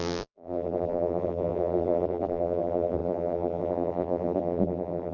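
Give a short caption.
Steady rushing noise.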